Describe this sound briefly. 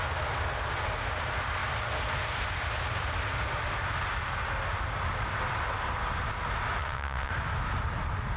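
Boeing 777 freighter's twin GE90 turbofan engines at takeoff thrust, a loud steady jet roar with a deep rumble as the aircraft rolls down the runway to lift-off.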